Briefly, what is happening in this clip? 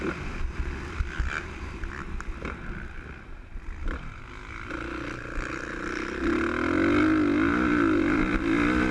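2013 Honda CRF450R single-cylinder four-stroke motocross engine under hard riding, pitch rising and falling with the throttle.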